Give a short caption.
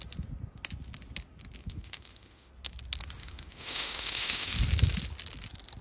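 Coarse quartz gravel being dug into and handled by hand: pebbles clattering and clicking against one another, with three longer rushes of stones sliding and pouring.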